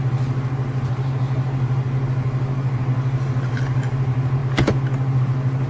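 Steady low hum with a few faint overtones, with one sharp click about four and a half seconds in.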